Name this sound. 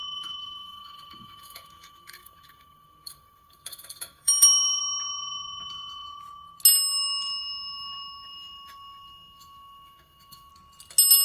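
service bell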